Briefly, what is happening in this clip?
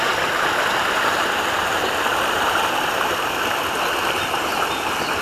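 A mountain stream rushing steadily, a continuous even wash of water noise.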